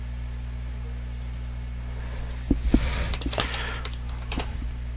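A short run of computer keyboard keystrokes from about halfway through, typing a short name, over a steady low electrical hum.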